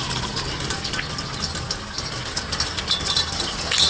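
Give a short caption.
Small crabs being pulled apart by hand over a stainless steel bowl: shells cracking and clicking, and pieces tapping and rattling against the metal.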